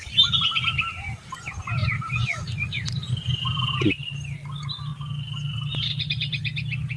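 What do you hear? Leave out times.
Several wild birds calling in trees: short chirps, falling whistles and a high steady trill that comes and goes.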